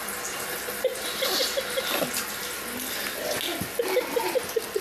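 Water running from a bathtub faucet, a steady rushing hiss, with two quick runs of short pitched chirps on top, the louder one in the last second or so.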